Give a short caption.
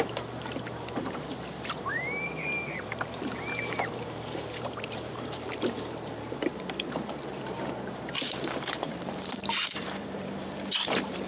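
Knocks and splashes on a fishing kayak afloat, over a low steady hum.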